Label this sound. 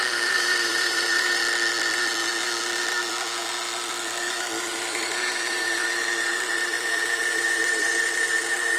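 nitro engine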